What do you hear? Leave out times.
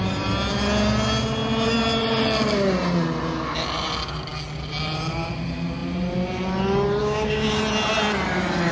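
Several racing karts' two-stroke engines running on the circuit, overlapping, their pitch falling and rising again and again as the karts slow and accelerate around the track.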